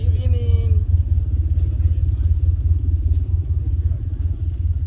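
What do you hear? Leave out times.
Performance soundtrack of a deep, steady rumbling drone.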